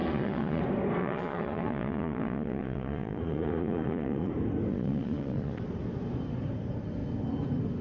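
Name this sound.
jet aircraft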